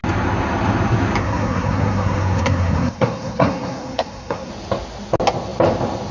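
A steady low rumble that cuts off abruptly about two and a half seconds in. Then footsteps click on a hard path, about two a second, unevenly loud.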